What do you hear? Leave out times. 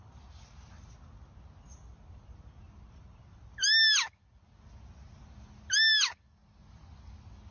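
Deer fawn bleating.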